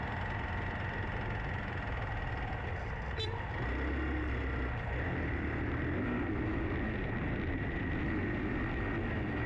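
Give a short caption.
A vehicle engine running steadily for the whole stretch.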